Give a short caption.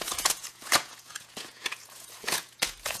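Plastic wrapping and silver foil trading-card packs crinkling and rustling as a card box is unwrapped and its packs handled. The crackle is irregular.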